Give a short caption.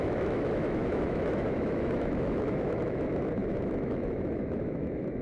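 Loud, steady rush of airflow buffeting the microphone of a camera mounted on a Solius radio-controlled glider in flight.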